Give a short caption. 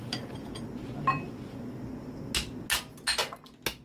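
Hammer tapping on the small metal turntable motor of a microwave to knock it apart: a couple of faint clicks.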